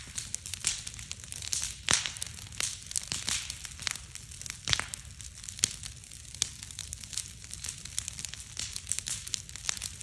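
Large bonfire of stacked wood crackling, with frequent irregular pops and snaps over a steady hiss. A few louder snaps come about one and a half and four and a half seconds in.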